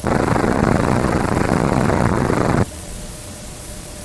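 A harsh buzzing burst about two and a half seconds long, switching on and cutting off abruptly: playback noise from a worn videotape whose picture is breaking up.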